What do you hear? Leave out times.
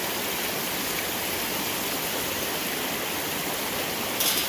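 Steady rush of a small waterfall and a shallow stream running over rocks, broken by four brief clicks.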